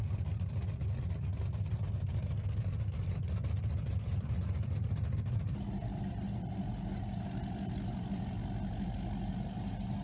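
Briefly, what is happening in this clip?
Powerboat inboard engines idling, low and steady.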